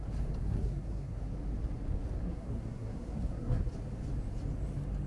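Steady low rumble of a car driving along a wet road, with one short bump about three and a half seconds in.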